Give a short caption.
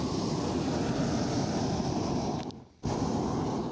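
Hot-air balloon's propane burner firing loudly.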